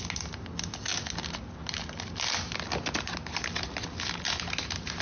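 Plastic packet of brass barrel swivels with a card header being handled and pulled open by hand: irregular crinkling and crackling of the plastic, with a few sharper, louder crackles.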